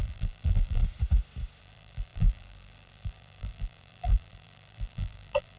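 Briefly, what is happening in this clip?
Wind buffeting an outdoor nest-camera microphone: irregular low thumps and rumbles that come and go in gusts.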